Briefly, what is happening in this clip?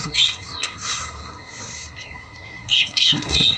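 Budgerigars chirping and chattering in quick high bursts.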